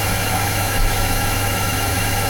The leaky tap in the old bathroom, Reading, UK - Leaky old tap
The now extinct sound of the leaky tap in our old bathroom. Before the recent re-fit, our bathroom tap was constantly pouring water away. We had to secure a flannel around it with a rubber band, to channel the heavy leak into the bath and to stop water from going back into the faucet and leaking down through the bath into the electric system of the lights in the kitchen below, thus tripping the fuse-box! So we had constantly this sound. The long, slow, eternal hiss of the bathroom tap leaking. It's stopped now and we have a fancy new bathroom, but it has changed the way the house sounds to remove the bath and get rid of this leaky faucet which was a sonic feature of daily life for some months round here.
7 January 2014, 11:35